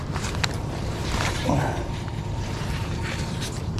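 Gloved hands fiddling with a baitcasting reel to clear a tangle in braided line: soft rustling and a few light clicks over a steady low hum.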